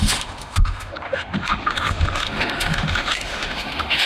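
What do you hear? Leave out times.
Cardboard packaging and a large solar panel being handled and shifted: irregular scraping and rustling with scattered knocks.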